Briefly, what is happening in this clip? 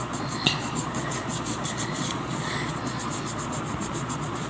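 Colored pencil scratching softly on paper as a child colors in a picture, faint and continuous, over a steady low hum.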